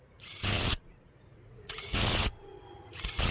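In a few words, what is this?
power driver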